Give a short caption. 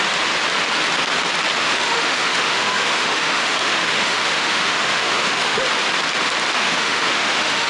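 Steady heavy rain falling, an even hiss that holds without a break.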